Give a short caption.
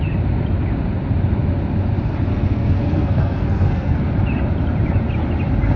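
Wind buffeting the microphone over a steady low rumble of open harbour water, with a few faint short high chirps now and then.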